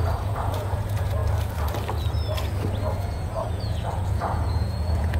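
Hands pulling weeds and roots out of dry potting soil in a clay pot: irregular crunching, scraping and rustling of soil and dry grass.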